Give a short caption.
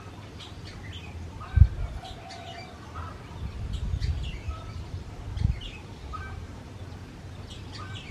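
Birds chirping and calling throughout, over a low steady drone from an approaching CC 201 diesel-electric locomotive working uphill.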